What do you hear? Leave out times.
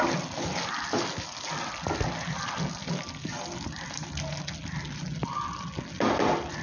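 Wooden spatula stirring thick, hot dry-anchovy gravy in a frying pan: soft scraping and light sizzling with small knocks of the spatula on the pan.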